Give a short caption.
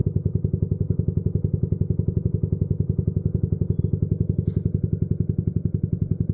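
Yamaha Factor 150's single-cylinder four-stroke engine running at a steady idle.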